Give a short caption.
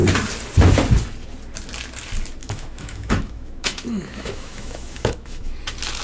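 Plastic shrink-wrap crinkling and tearing as it is pulled off a sealed trading-card box, with irregular knocks and rustles of the cardboard box being handled.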